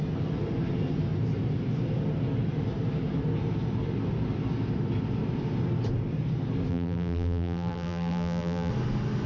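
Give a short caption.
New Holland tractor engine running steadily, heard from the cab, while a tipping trailer is raised by its hydraulics to unload grain.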